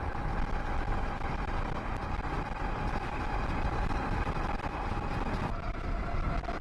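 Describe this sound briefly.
Electric bike's stock Tuttio hub motor, driven by a Far Driver controller at about double its rated continuous power, whining at speed under heavy wind rush on the microphone.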